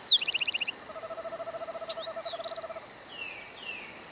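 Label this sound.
frog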